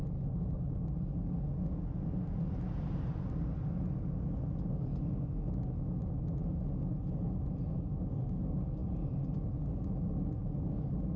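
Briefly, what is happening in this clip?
Steady low rumble of a vehicle driving along a road, heard from a camera mounted on it, with engine and road noise running evenly throughout.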